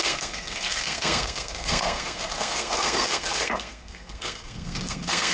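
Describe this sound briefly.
Clear plastic packaging bags crinkling and rustling in irregular bursts as they are handled and opened.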